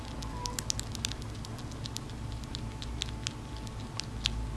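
Baby Syrian hamster chewing food crumbs: a rapid, irregular run of tiny sharp clicks, thickest in the first second or so.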